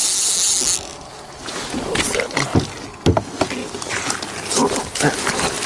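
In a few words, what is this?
kayak gear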